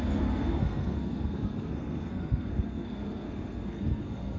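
A low, steady vehicle rumble, slowly easing in level.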